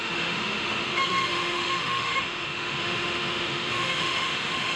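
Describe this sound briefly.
Large band sawmill running and cutting lengthwise through a big log of soft timber: a loud, steady sawing noise of the blade in the wood, without a break.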